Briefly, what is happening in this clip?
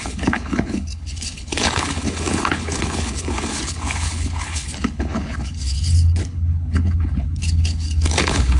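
Powdered gym chalk mixed with charcoal being squeezed and crumbled by hand, a dense crunchy crackling of grains and small lumps with brief pauses between handfuls.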